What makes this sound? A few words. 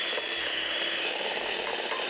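electric mixer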